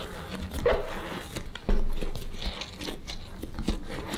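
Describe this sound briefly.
Hands kneading, pressing and stretching a sticky whole-wheat dough studded with chopped almonds and black sesame seeds on a plastic cutting board: soft tearing and crunching noises with irregular knocks.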